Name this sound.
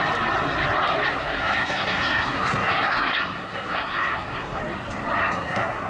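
model jet turbine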